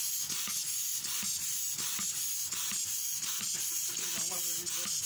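Air hissing into a rubber balloon as it is inflated through a straw, in short regular pulses about twice a second.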